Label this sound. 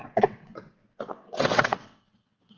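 knocks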